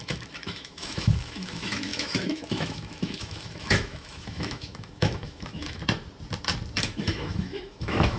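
Handling of plastic parts: a plastic bag rustling and white plastic clips clicking and knocking as they are fitted onto the side of a plastic storage box, with a few sharp clicks scattered through.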